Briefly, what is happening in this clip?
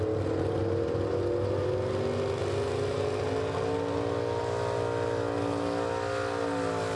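Pro stock mini truck's engine at full throttle under load while pulling a sled.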